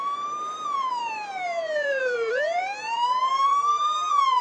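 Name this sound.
siren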